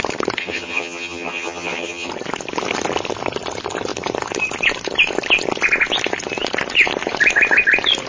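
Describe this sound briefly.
A thin stream of water from a miniature DC-motor pump pouring and splashing into muddy soil.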